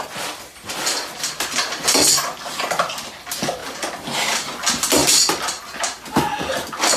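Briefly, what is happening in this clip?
Great Danes at feeding time: irregular clicks, clinks and knocks of dogs moving around and eating dry kibble from metal bowls.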